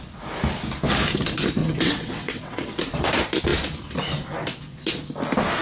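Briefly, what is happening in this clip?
Irregular knocks, clicks and rustles of movement and handling at close range, over a faint low hum.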